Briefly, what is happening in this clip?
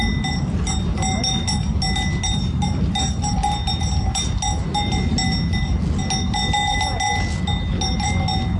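A cow's neck bell clanking irregularly as the cow grazes and moves, with a ringing tone and rapid uneven strikes.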